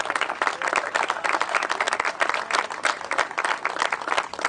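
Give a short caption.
A small crowd applauding, many hands clapping at once in a dense, overlapping patter.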